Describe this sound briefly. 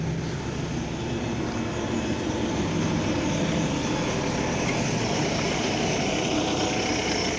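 Bus engine running as the bus moves off.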